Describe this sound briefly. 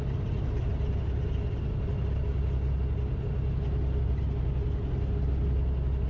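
Semi truck's diesel engine running at steady highway speed with tyre and road noise, heard from inside the cab as an even low drone.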